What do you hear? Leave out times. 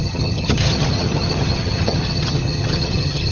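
Insects trilling steadily, a high even tone under a faster pulsing one.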